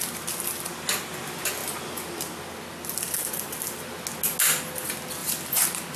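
Silver foil wrapper of a Bowman baseball card pack crinkling and being torn open by hand, as scattered sharp crackles. The loudest crackle comes about four and a half seconds in, and a smaller one about a second later.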